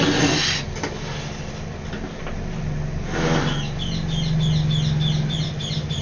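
Rustling and a short clatter as the heater and its cable are handled and set down, then a small bird chirping in a fast run of high, falling notes, about five a second, through the last couple of seconds.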